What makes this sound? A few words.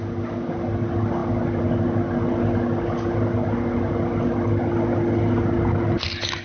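handling noise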